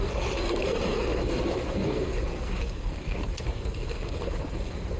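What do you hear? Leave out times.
Steady wind rumble on the microphone.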